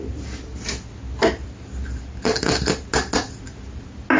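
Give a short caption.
Small plastic toy kitchen pieces, a toy gas cylinder and toy cups, handled and set down on a tabletop: irregular light clicks and taps, some in quick little runs.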